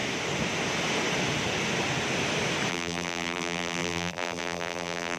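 Steady rushing of a large waterfall in spate and the fast, shallow river water tumbling over rocks below it.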